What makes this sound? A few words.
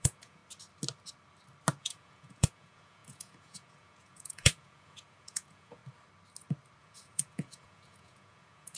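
plastic bricks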